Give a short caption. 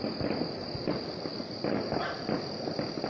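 Distant fireworks popping and crackling in irregular clusters of small bangs, over a steady high-pitched hum.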